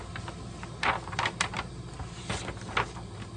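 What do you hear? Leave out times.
Hands rubbing and smoothing a sheet of paper over a board, giving dry rustling and scraping strokes.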